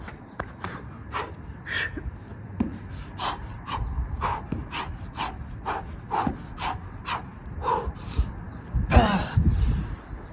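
A man breathing hard and fast, out of breath from burpees: short sharp breaths about two a second, then one longer, louder voiced breath near the end.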